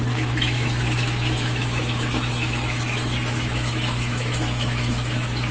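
Aquarium filter or pump running: steady flowing, splashing water over a constant low motor hum.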